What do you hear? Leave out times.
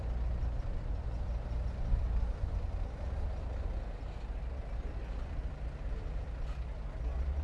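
Heavy earthmoving machinery's diesel engine running with a low, steady rumble.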